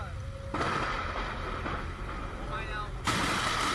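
Two sudden, loud thunder cracks from a close lightning strike, the first about three-quarters of a second in and a louder one just after three seconds, each trailing into a sustained rumble. Brief human exclamations are heard faintly in between.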